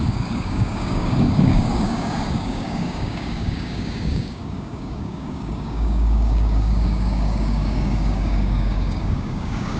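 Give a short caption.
Heavy diesel dump trucks hauling snow drive past on a wet street: engines running and tyres on the wet pavement.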